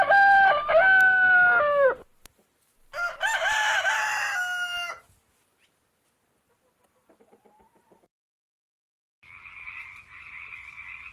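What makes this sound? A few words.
rooster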